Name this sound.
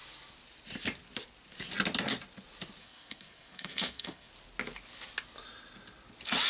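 cordless drill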